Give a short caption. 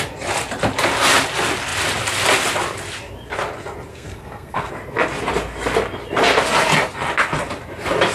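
Irregular rustling, crinkling and scraping of cardboard and plastic packaging as a ring-light box is opened and handled.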